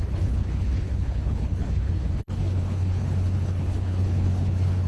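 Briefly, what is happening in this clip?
Passenger boat's engine running with a steady low drone, over the rush of its churning wake and wind on the microphone.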